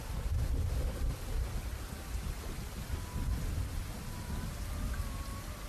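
Steady rain with rolling thunder; the low rumble is loudest about a half to one and a half seconds in, then settles. Faint held tones sit underneath.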